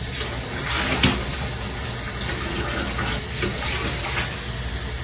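Lukewarm water being poured into a bowl of einkorn flour and stirred in with a spatula, an uneven wet splashing and scraping, with one sharper knock about a second in.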